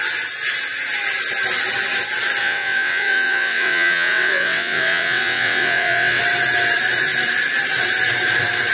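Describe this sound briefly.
Handheld circular saw cutting through a plywood sheet.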